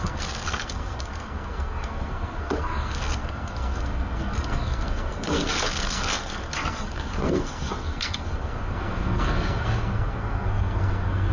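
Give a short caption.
Unboxing handling noises: a cardboard box, plastic bags and a floor mat rustle and knock, with scattered short clicks and thumps over a steady low rumble.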